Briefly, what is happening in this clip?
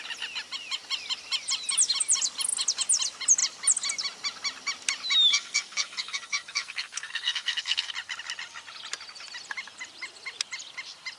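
Many wild birds calling at once in a rural field.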